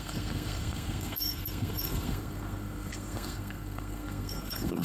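Two small dogs play-wrestling: quiet scuffling and mouthing with scattered light clicks, then a short, louder burst near the end as play growling starts.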